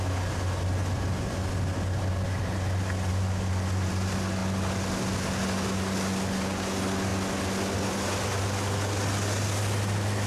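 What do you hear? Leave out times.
Motorboat engine running steadily at speed, a low drone, with wind and splashing chop across the hull and microphone.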